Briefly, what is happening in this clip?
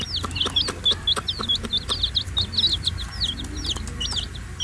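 Young chicks peeping.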